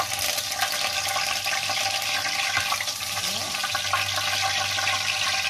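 Curry leaves frying in hot oil in a wok: a steady, loud sizzle full of small crackles and spits.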